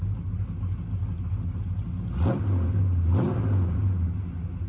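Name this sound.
car engine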